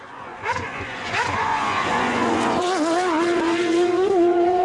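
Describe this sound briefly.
Porsche 911 GT3 rally car's flat-six engine at high revs.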